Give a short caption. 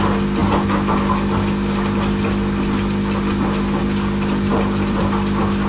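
Steady low hum of running aquarium equipment, with faint irregular ticking and trickling of water.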